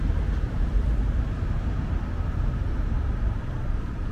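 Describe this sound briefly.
City street traffic: cars and vans driving past on tarmac, a steady low rumble of engines and tyres.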